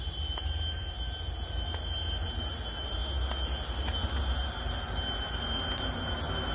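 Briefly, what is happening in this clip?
Steady high-pitched drone of forest insects, two unbroken tones.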